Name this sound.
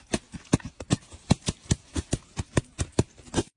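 sunflower threshing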